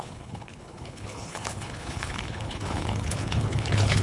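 Wind buffeting the camera microphone with a low rumble that grows louder, over scattered crackles and clicks from a mountain bike rolling across dry leaves and grit on concrete.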